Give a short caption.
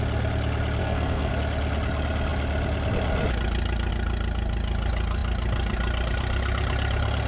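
Vintage tractor engine running steadily, with a plough hitched behind it; the sound shifts abruptly a few times.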